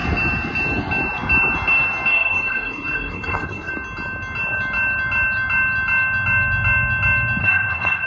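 Grade-crossing warning bell ringing in a fast, even rhythm, the crossing activated for an approaching train. Wind buffets the microphone at the start, and a low rumble builds in the second half.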